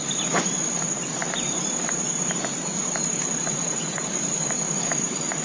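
Steady high-pitched trilling of a chorus of insects, with scattered faint short ticks and one slightly louder click about half a second in.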